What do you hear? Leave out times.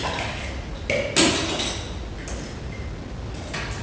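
A hand tool knocking and scraping at gypsum wall plaster, chipping it off the cover of a buried electrical junction box.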